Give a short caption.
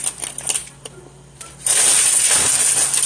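Large plastic bag rustling and crinkling as hands rummage through it.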